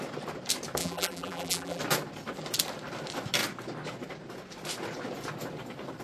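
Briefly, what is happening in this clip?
Mahjong tiles clicking and clacking against each other and the table as players push, draw and line up their tiles, many sharp clicks throughout.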